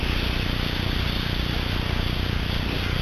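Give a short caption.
Steady, even outdoor background hiss picked up by the hidden-camera sunglasses' small built-in microphone, with no distinct events.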